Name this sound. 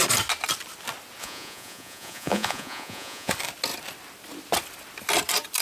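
hand saw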